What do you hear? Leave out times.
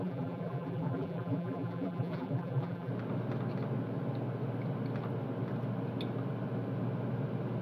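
Steady low hum and rush of commercial kitchen equipment running, with a few short clicks of a fork against a plate.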